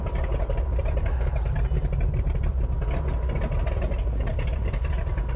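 Wind buffeting the camera microphone on an open boat: a heavy, uneven low rumble, with a faint steady high tone under it.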